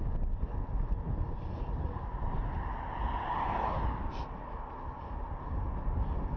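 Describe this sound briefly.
Wind and road rumble on a bicycle-mounted microphone while riding.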